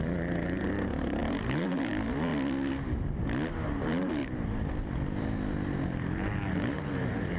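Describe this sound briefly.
Motocross bike engine heard close up from the bike while racing, its pitch rising and falling continuously with throttle and gear changes.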